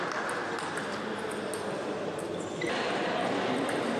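Table tennis balls clicking off bats and tables, irregular and overlapping from several tables being played at once, in a large echoing hall over a steady murmur of voices. The background din grows louder about three seconds in.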